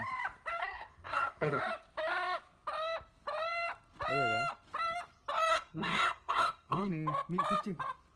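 A chicken calling loudly and close, a rapid string of short cries at about two a second.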